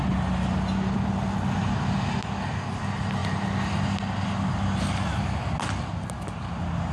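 A baseball pitch smacks into a catcher's mitt once with a sharp pop, a little more than a second after the pitcher's delivery. A steady low mechanical hum runs underneath, with a few fainter clicks.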